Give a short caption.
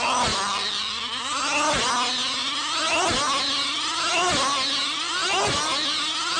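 A tether car's tiny high-revving two-stroke engine screaming as the car laps the circular track on its wire. Its pitch swoops up and down each time it passes, over and over.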